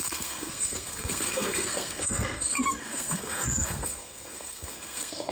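Dalmatian puppies moving about: faint scattered knocks and scuffles, with a few short high squeaks about halfway through.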